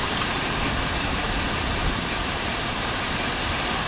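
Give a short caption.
Steady rush of turbulent dam tailwater, an even noise with no breaks.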